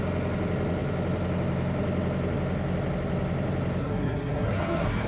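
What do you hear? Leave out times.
Narrowboat engine running steadily while the boat cruises, an even hum that does not change.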